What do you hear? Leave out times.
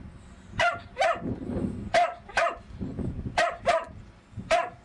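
Dachshund barking: about a dozen short, sharp barks, mostly in quick pairs.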